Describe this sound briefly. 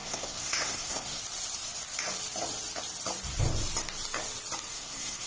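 Chopped onions, green chillies and garlic sizzling in hot oil in a kadhai, with a spatula stirring and scraping against the pan.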